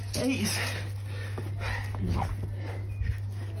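A man's short voice sound with falling pitch about half a second in, and a fainter one a little after the middle, over a steady low hum.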